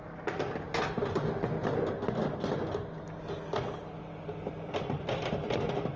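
Metal baking tray being slid onto an oven's wire rack, scraping and clattering with many irregular sharp knocks and clicks over a steady low hum.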